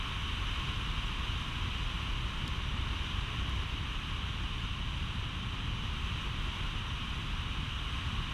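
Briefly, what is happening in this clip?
Steady rumble and hiss of a car driving on a wet road: tyre noise on wet pavement mixed with wind noise on the camera, constant without a break.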